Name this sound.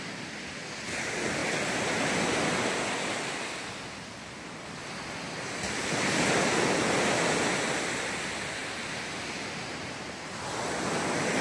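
ocean waves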